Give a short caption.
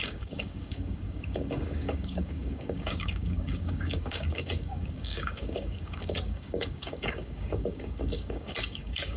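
Close-miked chewing and biting of mutton liver curry and rice, eaten by hand, with many short, wet mouth clicks throughout.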